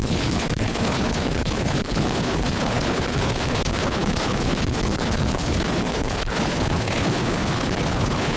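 Yamaha R3's parallel-twin engine running steadily at freeway speed, with loud wind rush on the microphone.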